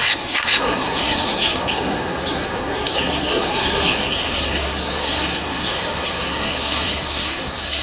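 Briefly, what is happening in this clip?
Small birds chirping and twittering over a low distant rumble.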